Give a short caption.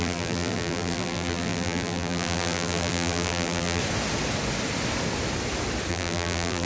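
Waterfall pouring and churning over rocks: a steady, loud rush of falling water.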